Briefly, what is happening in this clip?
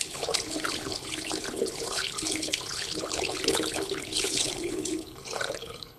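Tap water running from a faucet into a porcelain basin, splashing as a cloth is rinsed under the stream.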